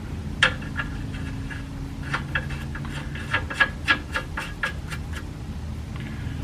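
Irregular sharp clicks from hand-tool work on the front suspension bolts, several a second at times, over a steady low hum.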